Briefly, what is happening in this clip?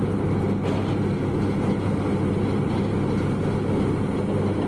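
Heavy engines of asphalt road-paving machinery running steadily, a loud continuous engine hum whose tone shifts a couple of times.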